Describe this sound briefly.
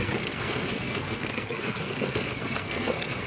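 Orange ride-on toy tractor rolling over gravel, a steady noise from its wheels on the loose stones.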